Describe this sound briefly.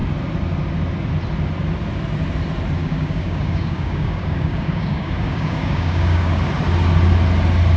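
Jet airliner's engines running as the arriving JAL jet rolls along the runway.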